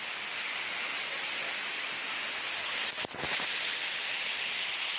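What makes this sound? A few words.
rushing water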